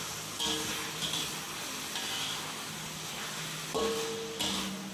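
Beef for rendang cooking in its own juices in a pot with a steady sizzle over medium heat, while a metal utensil stirs it. The utensil knocks against the pot three times, once near the start and twice about four seconds in, each knock ringing briefly.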